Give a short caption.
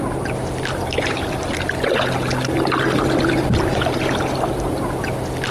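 Kayak paddle strokes.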